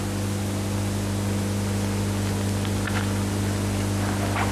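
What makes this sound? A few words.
mains hum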